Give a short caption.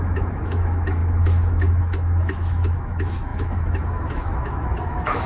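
Turn-signal flasher ticking steadily while the Escalade power mirror's LED turn-signal arrow blinks, over a low steady hum.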